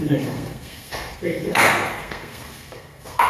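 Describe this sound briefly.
Table tennis rallies: the ball clicks quickly back and forth off the bats and the wooden tabletop, several rallies with short pauses between them.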